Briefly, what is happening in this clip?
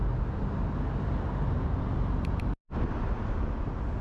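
Busy city road traffic: a steady rush of passing cars.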